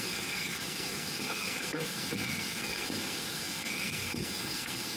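Night insects calling: short chirps repeating about once a second over a fainter, steady, high pulsing trill. A single sharp click about two seconds in, and a soft thump or two near the end.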